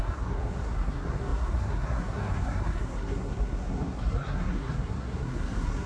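Steady low rumble of car-show ambience: vehicle engines running, with faint distant voices.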